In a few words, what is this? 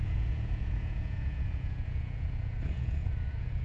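motorcycle engine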